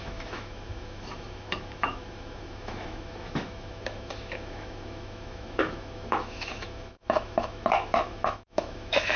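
Light clicks and clinks of kitchen handling while a block of cream cheese is unwrapped over a glass mixing bowl. A quick cluster of sharper knocks and rustles comes about six and a half to eight and a half seconds in.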